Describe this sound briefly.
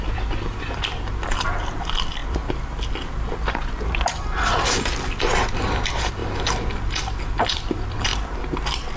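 A person biting into and chewing a flaky, crusty filled bread roll, the crust breaking in irregular crisp crackles, picked up close by a clip-on microphone.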